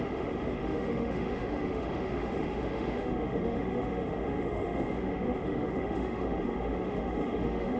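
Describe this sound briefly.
Radio-controlled hydraulic excavator running with a steady engine-like drone as it slews and folds its boom down onto the trailer.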